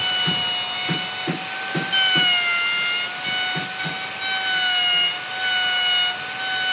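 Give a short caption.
Electric plunge router running at high speed and cutting into reclaimed railway-sleeper hardwood. Its motor whine dips in pitch and recovers again and again as the bit bites into the wood.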